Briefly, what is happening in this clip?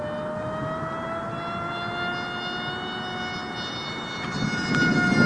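Small RC model F-15K jet flying past, its fans giving a high-pitched whine that rises slowly.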